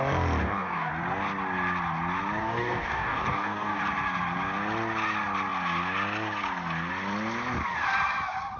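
BMW M4 engine held high in the revs while the rear tyres spin and squeal through continuous donuts, burning rubber. The engine pitch rises and falls about once a second as the car circles, then the revs drop and the sound cuts off near the end.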